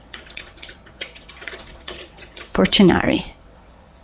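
Typing on a computer keyboard: a quick run of light key clicks for the first two and a half seconds, with a short burst of voice about three seconds in.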